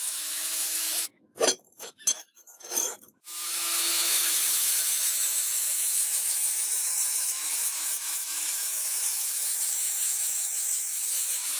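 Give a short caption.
Power grinder working the edges of a rusted steel sword blade, a steady motor whine over a hiss of metal being ground.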